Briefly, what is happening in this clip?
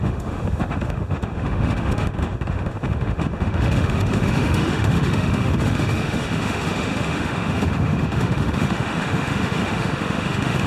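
Fairchild PT-19's Ranger inverted inline-six engine running steadily as the open-cockpit trainer taxis, with propeller and wind rush on the microphone.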